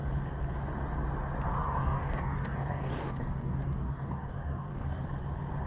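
A steady low motor hum under a wash of noise, with a few faint clicks about two to three seconds in.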